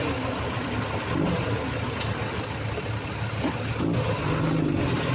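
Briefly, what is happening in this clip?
Diesel engines of a crawler bulldozer and a dump truck running steadily.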